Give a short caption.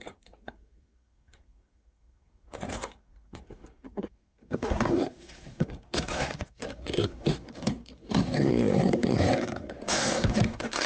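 Plastic grocery packaging and cardboard boxes being handled and unpacked, crinkling and rustling in irregular bursts.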